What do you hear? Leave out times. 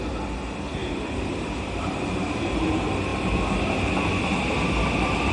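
Electric multiple-unit train accelerating along the platform, its traction motor whine rising slowly in pitch over the rumble of wheels on rail, growing louder as it passes.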